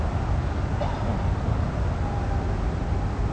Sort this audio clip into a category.
Soundscapes > Urban